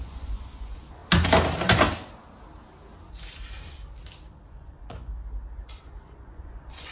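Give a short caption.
Kitchen cookware being handled: a series of short, irregularly spaced clatters and knocks as a frying pan is moved on a gas hob and an oven door is opened to slide out a metal baking tray.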